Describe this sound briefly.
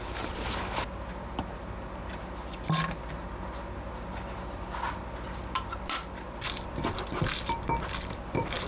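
A knife chopping an onion on a wooden cutting board, a long run of sharp, uneven chops.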